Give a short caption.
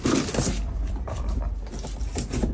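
Cardboard shipping box scraping and scuffing over brick pavers as a corgi drags it along in its mouth.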